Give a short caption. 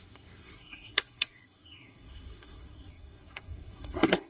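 Hands working on a circular saw and tools on a wooden bench.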